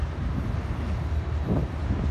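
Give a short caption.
Freight train of autorack cars rolling past with a steady rumble and wheel noise.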